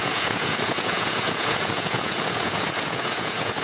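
Stick-welding arc burning a 6010 rod: a steady, dense crackle with a high hiss running through it.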